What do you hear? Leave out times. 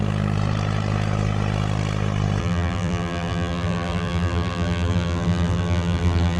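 New Holland 3630 tractor's three-cylinder diesel engine running steadily at high, even revs while it drags a heavy harrow under load.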